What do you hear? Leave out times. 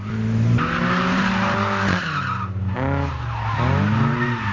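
Drifting cars, among them a BMW E30 coupé, with engines revving up and down over and over under throttle and tyres squealing continuously as the cars slide sideways.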